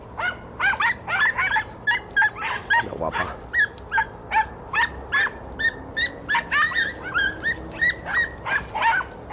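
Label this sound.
dog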